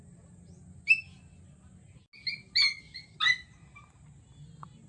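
Short, high-pitched animal calls: one chirp about a second in, then a quick run of about four more a second later, the last one falling in pitch.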